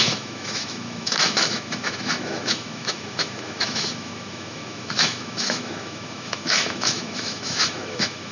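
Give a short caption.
Sheets of printer paper rustling and crackling in irregular bursts as a kitten paws and scratches at them, a few scratches louder than the rest.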